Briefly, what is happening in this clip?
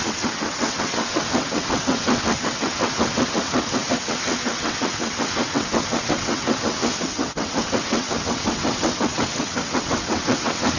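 Steam locomotive working hard, its exhaust beating in a steady rhythm with train running noise underneath.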